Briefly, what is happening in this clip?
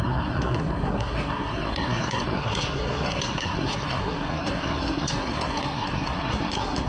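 Eating with wooden chopsticks from a plastic takeaway tray: scattered light clicks and taps of the chopsticks on the plastic, with chewing, over a steady low room hum.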